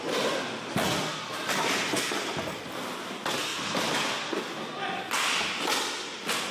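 Inline hockey scramble at the goal: about half a dozen sharp clacks and thuds of sticks and the puck hitting against sticks, pads and the net, with players' voices.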